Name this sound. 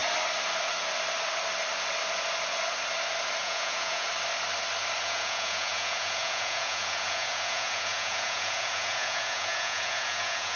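band saw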